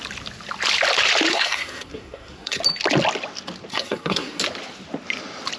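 A hooked barracuda splashing at the surface beside a kayak, with a burst of splashing about half a second in. After it come a few light knocks and clicks on the kayak.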